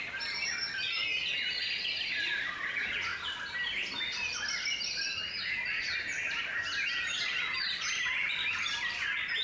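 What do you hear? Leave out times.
White-rumped shamas singing: a dense, unbroken stream of varied whistles and chirps, with several birds overlapping.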